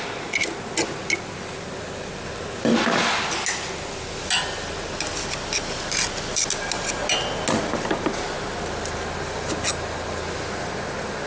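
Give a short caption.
Steel pick or screwdriver prying and scraping at the retaining circlip of a driveshaft universal joint, in scattered light metallic clicks and scrapes.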